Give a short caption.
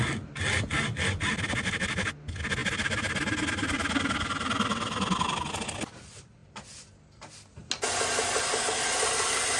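Fine-bladed hand saw cutting a piece of OSB clamped in a bench vise, in repeated back-and-forth strokes.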